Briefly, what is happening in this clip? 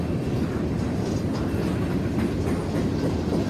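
CSX mixed freight train's covered hoppers and tank cars rolling past: a steady rumble of steel wheels on rail with clickety-clack.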